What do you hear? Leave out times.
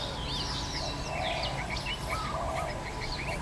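Wild birds calling together.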